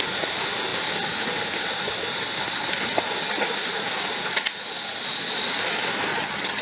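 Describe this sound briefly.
Forest ambience with a steady insect drone, with light rustling and clicks as a nylon backpack is handled.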